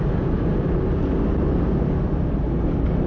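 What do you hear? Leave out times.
Steady engine and road noise from riding a motor scooter in traffic.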